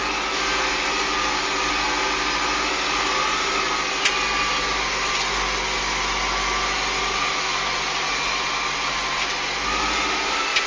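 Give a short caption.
Deutz-Fahr M410 tractor's engine running steadily as the tractor drives along, heard from the driver's seat, with a steady high whine over it. A few sharp knocks come at scattered moments through it.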